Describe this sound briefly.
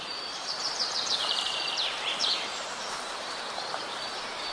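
Outdoor nature ambience: a steady high insect drone, with a rapid descending bird trill repeating several times.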